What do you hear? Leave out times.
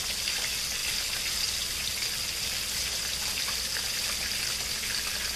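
Hot oil sizzling and crackling steadily around flour-coated round scad (galunggong) pan-frying in a shallow layer of oil.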